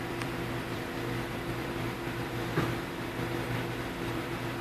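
Vehicle engine idling with a steady, even hum, with a short knock a little before three seconds in.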